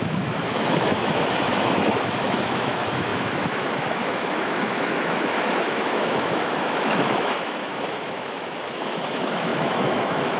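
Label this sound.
ocean waves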